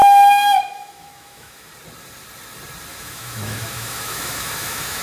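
Steam locomotive whistle giving one short blast, just under a second long, with a brief echo. After a lull, steam hiss from around the cylinders and wheels comes back in, with a low thump about three seconds in.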